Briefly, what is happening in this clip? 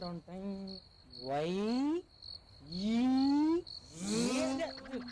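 Crickets chirping in a steady, evenly pulsing trill, with a man's loud wordless vocal sounds over it: long rising cries.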